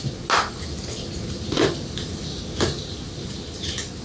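Three soft clicks about a second apart from a deck of tarot cards being handled on a wooden table.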